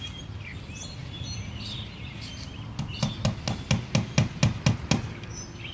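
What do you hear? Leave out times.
Outdoor ambience with small birds chirping on and off.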